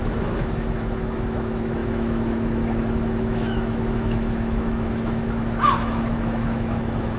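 A steady low machinery hum with wind noise. A bird calls briefly twice, the louder call about six seconds in.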